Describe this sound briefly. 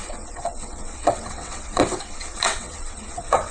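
Irregular light clicks and taps, about a dozen, as a metal loom hook knocks against the plastic pins of a rubber-band loom while bands are looped up. A steady low hum runs underneath.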